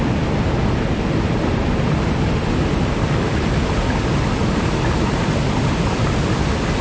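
Small waterfall cascading over rocks into a mountain stream: a steady, even rush of water.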